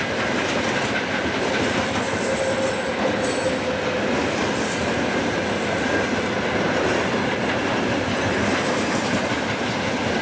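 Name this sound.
freight train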